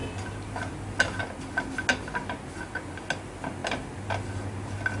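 A slotted spatula stirring cashews, almonds and desiccated coconut as they dry-roast in a nonstick pan: irregular light taps and scrapes against the pan, over a low steady hum.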